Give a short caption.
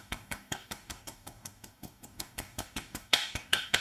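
Round plastic bristle scalp-massage brush worked rapidly over wet hair and scalp, making a fast, steady run of clicks and scratches. It grows louder in a couple of stretches.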